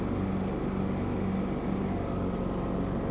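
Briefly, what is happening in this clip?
TroyBilt riding lawn mower engine running steadily under way.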